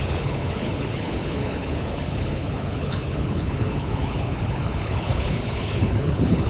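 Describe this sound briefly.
Steady jet-aircraft noise on an airport apron: a continuous roar with a faint high whine.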